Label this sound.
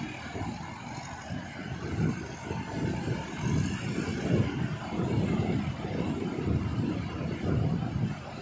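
wind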